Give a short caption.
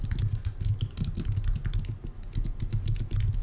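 Typing on a computer keyboard: quick runs of key clicks in bursts, with short pauses, and dull thumps through the desk.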